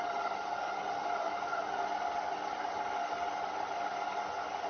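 Stand mixer motor running steadily with its flat beater, creaming softened butter with icing sugar and ground almonds for a sweet pastry dough; a steady whine.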